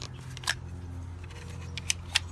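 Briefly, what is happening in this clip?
Scattered small clicks and taps of hand work: a screwdriver turning the wire terminal screws on the back of a Ring Video Doorbell Pro, and the plastic doorbell being handled and fitted to its mounting plate, over a steady low hum.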